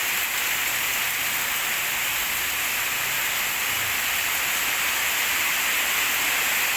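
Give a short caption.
Heavy rain pouring steadily onto a flooded concrete yard: a loud, even hiss of drops splashing into standing water.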